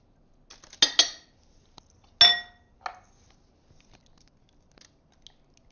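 A kitchen utensil knocking and clinking against a mixing bowl: two quick knocks about a second in, then a louder, ringing knock about halfway through, followed by a lighter one.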